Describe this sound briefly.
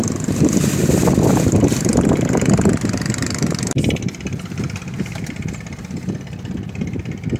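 Gusty wind buffeting the microphone: a low rumble that swells and eases.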